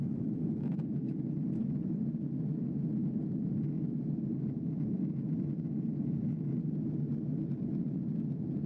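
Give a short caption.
Cabin noise of an Airbus A340-600 climbing out: a steady low roar of airflow and its four Rolls-Royce Trent 500 engines.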